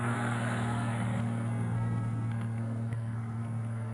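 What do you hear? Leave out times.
Extra 330SC aerobatic plane's six-cylinder Lycoming engine and propeller at full take-off power.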